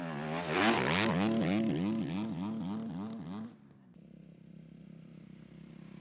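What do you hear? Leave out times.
Four-stroke single-cylinder engines of Suzuki RM-Z250 motocross bikes revving hard through the gears, in several loud passes whose pitch climbs and drops.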